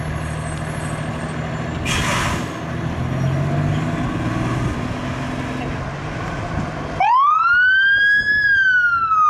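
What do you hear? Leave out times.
Fire truck's engine running as it pulls out.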